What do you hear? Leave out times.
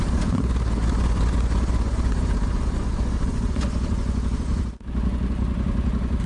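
Yamaha XSR700's 689 cc parallel-twin engine heard from the rider's seat, running steadily at cruising speed with brief dropouts.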